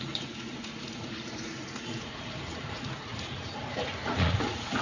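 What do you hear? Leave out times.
Chopped onions sizzling in hot oil in a nonstick pan as they fry toward golden, with a wooden spatula scraping and knocking against the pan as it stirs them.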